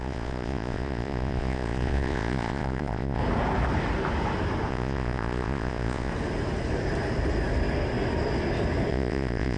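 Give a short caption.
City street traffic noise runs steadily.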